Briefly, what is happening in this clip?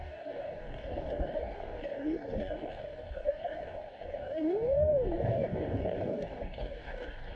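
Swimming pool heard underwater: a steady muffled rush of moving water.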